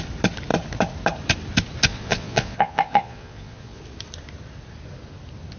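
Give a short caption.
Food being prepared by hand around a wooden mortar of chilies and salt: scattered rustling and knocks.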